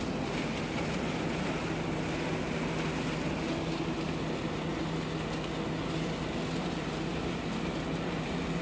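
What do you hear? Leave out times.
IMT 577 DV diesel tractor engine running steadily under load, driving a SIP Tornado 80 trailed corn picker through its PTO shaft while picking corn; the engine's hum and the picker's machinery make one even, continuous din.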